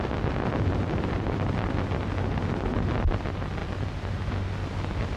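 Hiss and dense crackle of an old optical film soundtrack, over a steady low hum, with a single dull low thud about three seconds in.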